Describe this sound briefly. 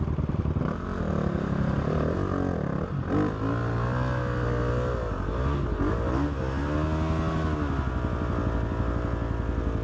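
Honda CRF 250F trail bike's single-cylinder four-stroke engine revving up and down under load on a steep, rutted forest trail climb, with the clatter of the bike over rough ground.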